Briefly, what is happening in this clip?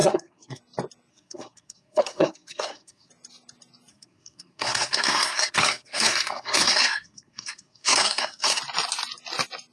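Handling sounds of work on a pocket watch at the bench.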